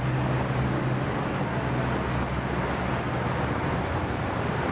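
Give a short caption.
Road traffic on a busy city road: a steady wash of engine and tyre noise, with low engine hums that swell and fade as vehicles pass.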